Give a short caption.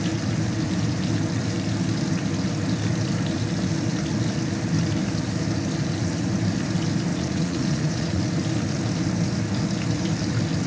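Steak frying in a pan on the stovetop: a steady sizzling hiss with faint fine crackles over a low, even hum.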